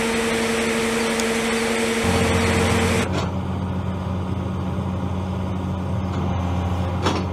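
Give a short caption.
Heavy rain falling on standing floodwater: a steady hiss with a steady low hum underneath.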